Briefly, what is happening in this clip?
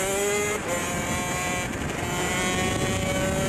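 Motorcycle engine at racing speed, heard from on board with wind rushing past.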